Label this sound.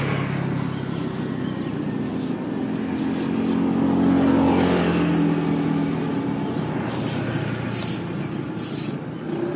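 vehicle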